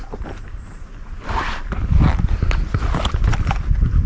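Close handling noise: rustling, scuffing and scattered sharp clicks as a small fish on the line and the fishing gear are handled, with a few steps on a dirt bank.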